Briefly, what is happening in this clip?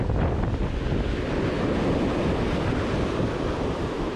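Sea waves surging against the shore, with wind buffeting the microphone.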